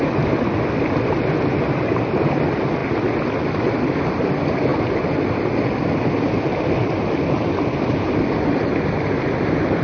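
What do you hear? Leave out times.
Small rocky stream rushing over stones in shallow white-water rapids: a steady rush of water.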